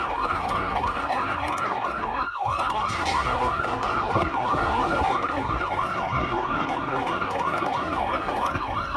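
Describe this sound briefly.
Emergency-vehicle siren in fast yelp mode.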